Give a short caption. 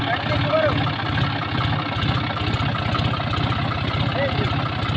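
John Deere 5050D tractor's three-cylinder diesel engine running steadily under load as the tractor strains to climb a muddy bank with its front wheels lifted off the ground.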